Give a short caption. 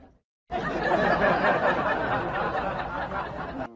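Dubbed-in audience laughter, a laugh track.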